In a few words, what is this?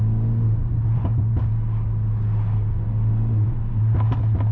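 car engine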